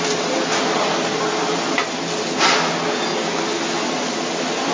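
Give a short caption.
Steady machine hum, with light crinkling and taps from plastic-gloved hands working a fish through starch on a foil-lined tray.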